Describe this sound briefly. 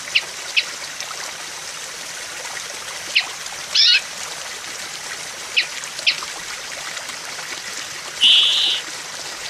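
Brambling singing.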